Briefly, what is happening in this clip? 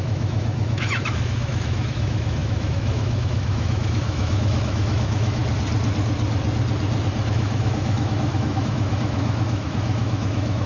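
Honda VFR800 V4 engine running steadily at idle through a WYVERN aftermarket muffler, a low, even exhaust note.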